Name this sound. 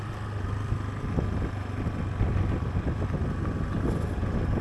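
motorcycle engine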